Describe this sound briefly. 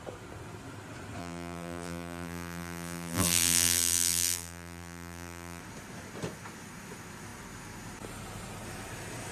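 Food sizzling and steaming in a pot on an electric hob, with a few sharp knocks as the glass lid is handled.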